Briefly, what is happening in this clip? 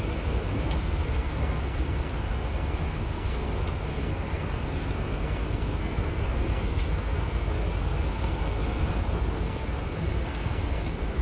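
Ride noise inside a Scania K320UB city bus with its Scania DC9 diesel engine: a steady low engine and road rumble heard from the passenger cabin.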